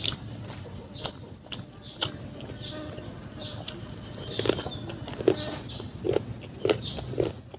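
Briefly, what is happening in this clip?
Close-up mouth sounds of a man eating chicken by hand: repeated wet chewing, lip-smacking and sucking at meat on the bone.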